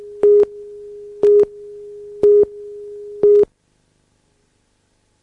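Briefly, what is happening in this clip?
Television countdown leader tone.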